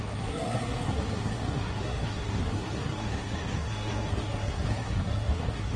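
Steady low rumble with an even hiss above it, like a running vehicle engine.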